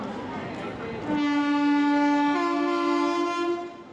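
Train horn sounding for about two and a half seconds, starting a little over a second in; partway through, its note steps up as a second, higher tone takes over. Platform chatter and train noise come before it.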